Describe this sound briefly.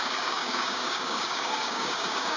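Waterfall pouring steadily down a rock face, an even rushing splash.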